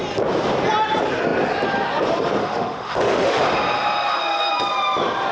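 Wrestlers' bodies slapping and thudding against each other and the ring mat, with a small crowd shouting and cheering throughout. A loud crash comes about three seconds in.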